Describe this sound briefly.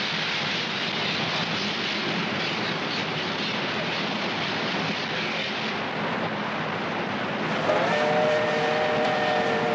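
Steam locomotives of a triple-headed train working past, a steady rushing noise with no clear beat.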